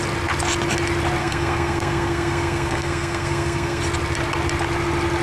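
A steady low machine hum holding one constant tone, with a few light clicks and taps scattered through it.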